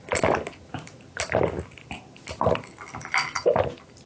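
A person gulping down a glass of cola, with loud swallows about a second apart.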